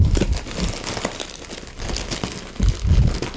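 Plastic poly mailer crinkling and tearing as it is pulled off a cardboard box, with dull handling thumps twice, near the start and near the end.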